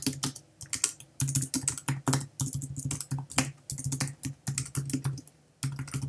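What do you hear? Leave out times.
Typing on a computer keyboard.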